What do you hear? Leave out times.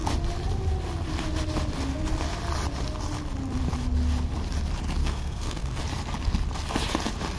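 Plastic packaging crinkling and tearing as hands rip open a tape-sealed black plastic mailer bag and handle a thin plastic bag. It is a continuous crackle with a few sharper rips.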